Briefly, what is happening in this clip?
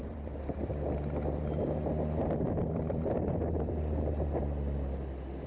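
A motor vehicle engine revving and accelerating loudly, its pitch climbing and dropping repeatedly as if shifting up through gears.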